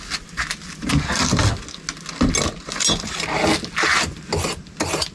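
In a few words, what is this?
knife sharpening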